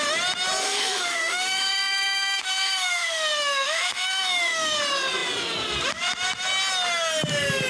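Flywheel foam-dart blaster's motors whining: each time they spin up with a quick rising pitch and then slowly wind down, several times over. A few sharp clicks come between the sweeps.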